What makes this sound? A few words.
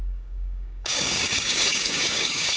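rocket engine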